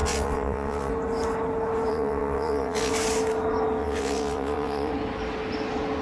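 Distant jet airliner overhead: a low rumble with a steady whining tone that drifts slightly lower and fades near the end. A brief hissing rustle comes about two and a half seconds in.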